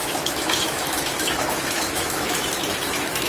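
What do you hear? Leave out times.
A thin stream of water pouring steadily from a small pipe spout into a stone fountain trough, splashing.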